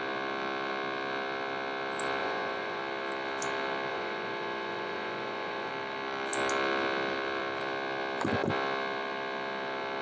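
Steady electrical mains hum with many overtones, with a quick pair of sharp computer-mouse clicks, a double click, about eight and a half seconds in, and a few faint ticks scattered through.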